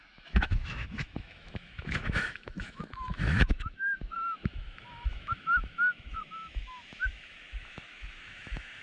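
Handling noise from a GoPro on its surfboard mount: a run of knocks and rubbing as the camera is adjusted by hand. This is followed by a string of about a dozen short whistled notes that rise and fall in pitch, all over a steady hiss of breaking surf.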